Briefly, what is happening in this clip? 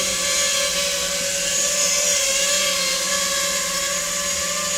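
Small home-built quadcopter drone hovering low, its motors and propellers giving a steady whining buzz that holds nearly one pitch.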